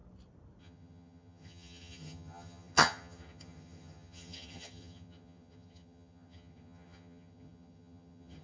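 Small clicks and scrapes of a steel seal puller working at the axle seal in a differential's aluminium housing, with one sharp metal clink about a third of the way in.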